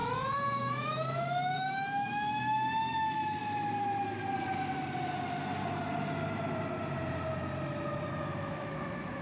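Fire truck siren in one long wail, rising over about three seconds and then falling slowly, with the truck's engine running low underneath.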